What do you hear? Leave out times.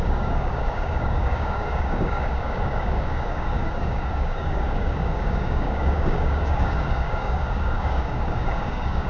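Electric commuter train running at speed, heard inside the passenger car.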